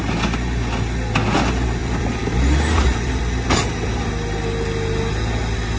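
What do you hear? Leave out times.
Skid-steer loader engine running steadily while its bucket pushes into broken asphalt slabs, with scattered clunks and scraping of the asphalt chunks against the bucket and pavement.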